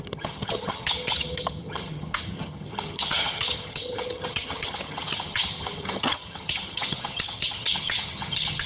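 Airsoft guns firing in a skirmish: irregular sharp snaps of single shots, a few each second, with one louder crack about six seconds in.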